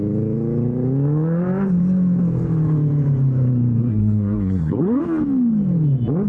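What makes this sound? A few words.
motorcycle engine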